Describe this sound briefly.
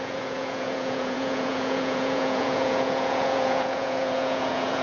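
A convoy of cars and SUVs driving by slowly on a dirt track, with continuous engine and tyre noise.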